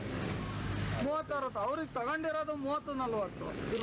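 A motor vehicle passes close by on the road during roughly the first second, with a steady engine and tyre noise that dies away. After that a man speaks.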